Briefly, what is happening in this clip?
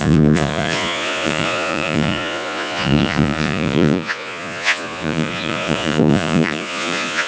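HG P408 RC Humvee's electric motor and gears whining, the pitch rising and falling with the throttle as it drives over gravel, with uneven low rumbling throughout.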